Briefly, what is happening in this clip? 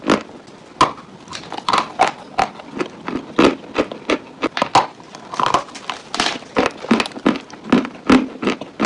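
Dry Turkestan white clay crunching as it is bitten off a lump and chewed.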